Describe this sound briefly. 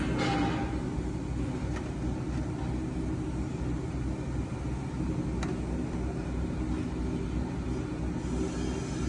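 Ribbon blender powder mixer running steadily: its motor and drive drone while the ribbon agitator churns powder in the steel trough.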